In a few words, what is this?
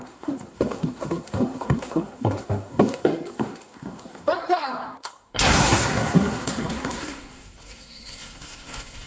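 voice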